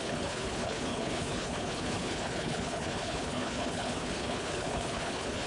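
Steady mechanical hum with a fan-like rushing noise and a few held low tones, unchanging throughout: workshop machinery or ventilation running.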